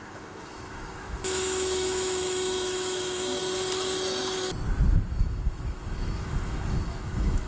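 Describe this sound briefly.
Small electric winch motor on a 1:10 scale RC rock crawler whining steadily as it reels in its line and hauls the truck up a steep ramp.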